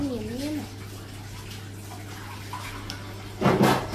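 A short wavering "mmm" hum, then near the end a brief loud scrape as a metal spoon scoops into a paper pint of hard chocolate ice cream.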